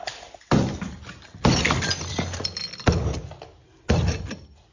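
Sledgehammer blows smashing a brick fireplace: four heavy strikes about a second apart, each followed by a trailing clatter of breaking brick.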